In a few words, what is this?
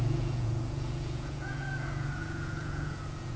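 rumble, rooster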